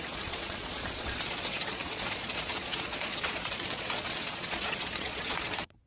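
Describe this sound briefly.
Hail falling hard, a dense clatter of hailstones striking car bodies, roofs and the ground.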